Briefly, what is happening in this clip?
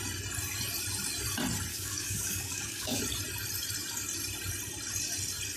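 Chunks of potato deep-frying in hot oil, a steady sizzle, turned now and then with a metal skimmer.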